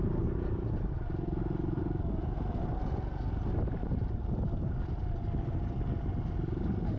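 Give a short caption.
Trail motorcycle engine running while riding a dirt track.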